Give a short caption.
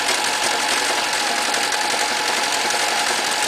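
Toyota 9060 electric sewing machine stitching decorative zigzag stitches through a leather strap, its motor running steadily and speeding up in steps.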